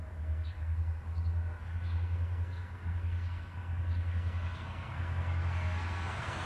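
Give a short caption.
Steady low pulsing drone of two approaching EMD SD40-3 diesel locomotives, 16-cylinder two-stroke engines.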